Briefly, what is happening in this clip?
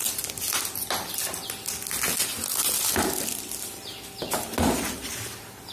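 A small blade slitting the seal on a cardboard smartphone box: a run of short scrapes and clicks.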